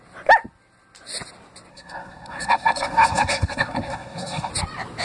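A child imitating a dog: two short, loud yelping barks about a second apart, then after a pause a run of quick, breathy sounds.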